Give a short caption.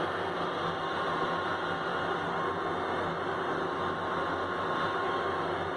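Ship's deck crane motor and machinery running steadily: a loud, even mechanical drone with several constant high tones over it.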